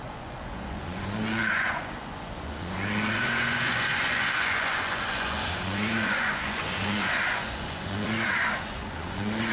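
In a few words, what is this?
car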